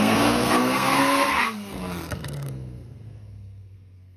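A tuned car pulling away hard with its tyres spinning and skidding: loud tyre screech over a revving engine for about two seconds, then the engine note falls and fades as the car moves off.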